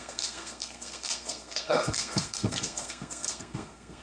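A Catahoula Leopard Dog scrambling up onto a cloth-covered couch on command, with scuffing and light knocks throughout and a couple of short whines about halfway through.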